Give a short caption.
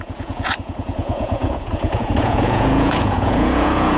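Kawasaki KLR650's single-cylinder four-stroke engine running at low trail speed with a rapid, even beat, rising and falling with the throttle.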